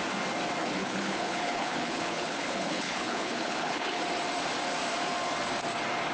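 Electric floor-screening machine running steadily as it is worked over a hardwood floor, abrading the old finish. The sound is a constant drone with a steady hum through it.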